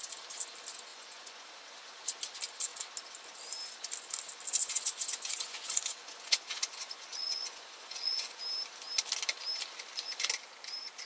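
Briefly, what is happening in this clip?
Sped-up handling sounds of a laptop teardown: a quick, dense run of clicks, taps and rattles from small plastic and metal parts and screws, with short high chirps here and there.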